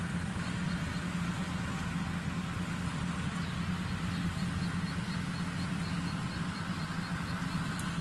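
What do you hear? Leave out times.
Yanmar YH850 combine harvester's diesel engine running steadily as it harvests rice, a constant low hum that fades slightly as the machine moves away.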